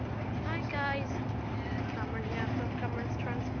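Interior of a moving service bus: the engine and drivetrain give a steady low drone, with a voice talking over it.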